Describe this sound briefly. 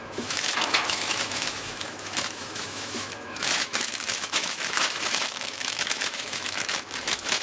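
Water at a boil in a pot on a gas stove, bubbling and crackling steadily, with a sheet of deep-fried tofu (aburaage) in it being blanched to draw out its oil.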